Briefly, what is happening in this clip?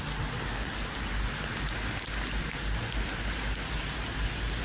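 Steady rain falling on a wet, leaf-strewn forest path.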